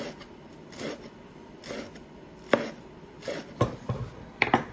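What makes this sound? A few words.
knife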